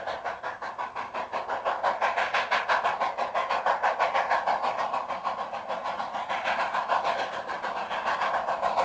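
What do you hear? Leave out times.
Steam locomotive hauling a train of ore cars.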